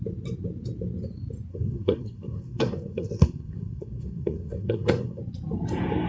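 Fingers patting and pressing a soft stuffed dough ball flat on a steel plate: faint, irregular soft taps. A faint hiss comes in near the end.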